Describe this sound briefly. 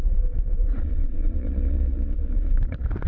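Wind buffeting the microphone of a bicycle-mounted camera, over the rumble of the bike's tyres on the road and a steady hum.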